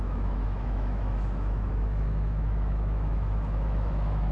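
Steady low rumble of an idling diesel semi-truck, with a single sharp click near the end.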